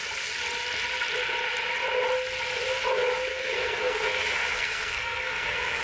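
Vegetable stock poured into a hot cast-iron Dutch oven, hissing and sizzling steadily as it deglazes the browned paprika and pan drippings. A steady hum runs underneath.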